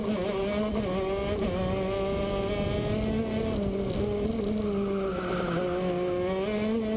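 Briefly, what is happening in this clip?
Shifter kart's two-stroke engine at racing speed, its revs climbing and dropping again and again as it accelerates out of and brakes into corners.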